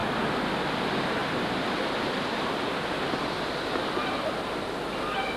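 Wind rushing steadily through the leaves of a birch tree. A few faint short high notes come in near the end.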